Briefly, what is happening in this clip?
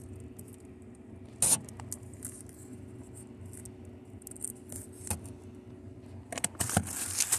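Whirlpool refrigerator-freezer running with a steady hum, broken by a few sharp knocks.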